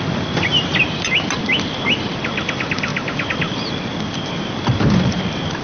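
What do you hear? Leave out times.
Night outdoor ambience: a steady high insect trill with short, rapidly repeated bird chirps.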